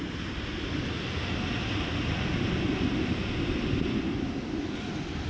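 Wind buffeting the microphone, a steady rumbling noise.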